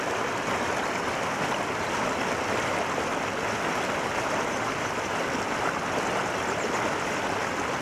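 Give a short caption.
Mountain stream rushing and splashing over boulders in a small cascade, a steady, unbroken rush of water.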